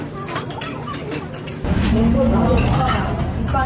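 Metal chopsticks clicking lightly against a ceramic bowl and dishes a few times in the first couple of seconds, followed by a woman talking.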